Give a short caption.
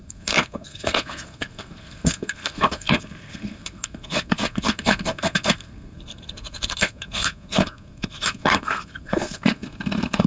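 Utility knife scoring and scraping plywood, mixed with scattered clicks and knocks as plywood pieces and a steel blade are handled on a wooden bench.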